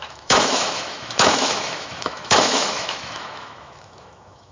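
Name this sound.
pistol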